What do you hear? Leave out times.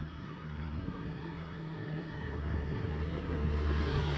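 A car driving past on the street.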